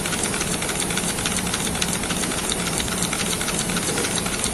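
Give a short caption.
Mini Ringbom Stirling engine running slowly and fairly steadily at about 210 RPM, a faint light clicking and rattling from its loosely fitted, free-bouncing displacer and small flywheel.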